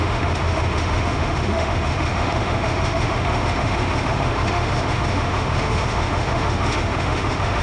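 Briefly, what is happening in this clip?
Band sawmill's drive running steadily with a low, even drone, the blade not cutting, with a few light clicks.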